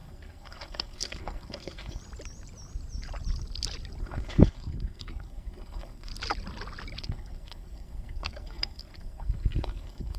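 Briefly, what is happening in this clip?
Kayak paddle strokes on calm water: irregular splashes and drips as the blades dip and lift.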